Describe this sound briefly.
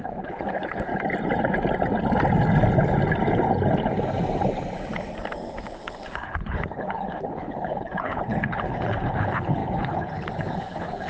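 Scuba regulator breathing heard underwater: long stretches of bubbling exhaled air alternating with a hissing inhale, over a few slow breaths.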